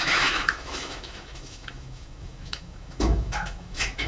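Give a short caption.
Small clicks, a brief scrape and two soft knocks as a home theater amplifier circuit board and its aluminium heat sink are handled, over a faint steady low hum.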